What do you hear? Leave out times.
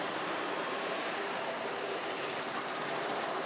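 Steady street traffic noise from motor vehicles running past, an even wash of sound with no distinct knocks or cuts standing out.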